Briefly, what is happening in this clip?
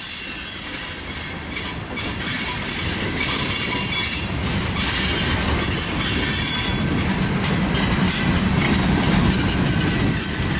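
Freight cars of a mixed freight train rolling past: a steady rumble of steel wheels on rail, with high-pitched wheel squeal and scattered clicks from the wheels.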